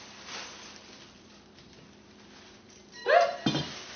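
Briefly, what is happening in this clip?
Puffed rice cereal poured from a bag into a stainless steel mixing bowl.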